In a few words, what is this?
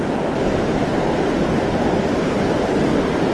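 bicycle bell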